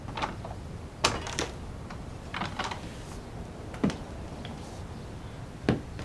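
Scattered light clicks and taps, about ten of them at uneven spacing, over quiet room tone; three sharper knocks stand out, the first about a second in, then near the middle and near the end.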